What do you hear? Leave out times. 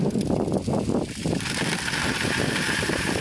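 Dry sand and gravel concentrates tipped off a Keene drywasher's aluminium riffle tray into a plastic bucket.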